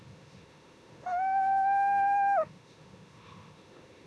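A small owl giving one steady whistled note, held level for about a second and a half before it stops abruptly.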